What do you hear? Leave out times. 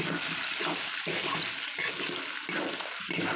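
Pork pieces sizzling in hot oil in a large metal wok, stirred with a metal spatula that scrapes and knocks against the pan in irregular strokes over the steady sizzle.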